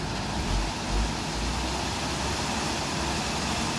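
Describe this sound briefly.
Heavy diesel engine of a mobile crane running steadily while it lifts an overturned truck upright.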